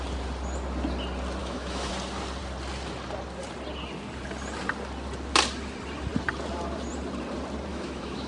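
An Asian elephant feeding in tall grass, with scattered rustles and small cracks and one sharp snap about five and a half seconds in. Faint short bird chirps sound over a steady outdoor background.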